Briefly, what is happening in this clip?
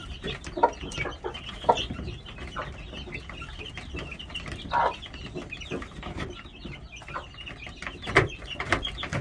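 Young game chickens clucking and peeping: many short, overlapping calls at no steady rhythm over a constant high cheeping.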